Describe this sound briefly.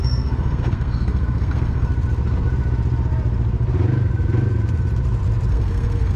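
Off-road vehicle engine running steadily.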